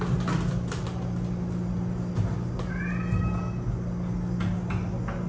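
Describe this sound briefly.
A cat nosing into a cardboard box: light rustles, scrapes and small knocks of cardboard and paws.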